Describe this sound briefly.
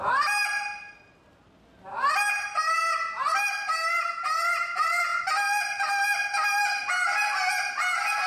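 Goose call blown by hand: a few single honks.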